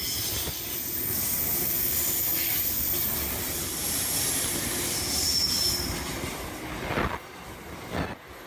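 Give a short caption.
Long freight train of boxcars and container wagons passing close by: a continuous wheel rumble with short bursts of high-pitched wheel squeal.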